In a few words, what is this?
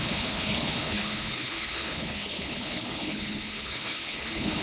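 cordless drill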